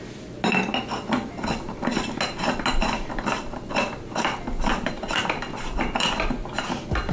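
Chrome metal sections of a Vivo Home pole-dancing pole clinking and knocking together as they are handled and screwed together by hand: a quick, uneven run of small metallic clicks and rattles starting about half a second in.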